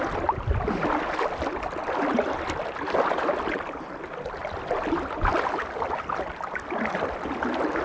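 River current washing and lapping around a wader standing in the water, a steady wash with many small splashes.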